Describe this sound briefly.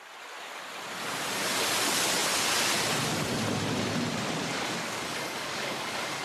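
Water splashing and running.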